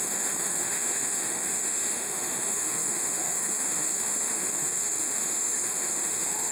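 Fire hose fog streams spraying water onto a burning propane tank: a steady, even rushing noise with a strong high hiss, the spray and the propane fire running together.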